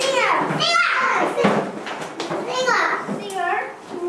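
Young children's high-pitched voices talking and calling out in a classroom, with no words made out clearly.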